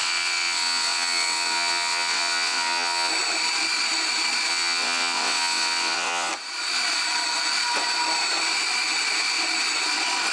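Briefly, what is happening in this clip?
A few small clicks.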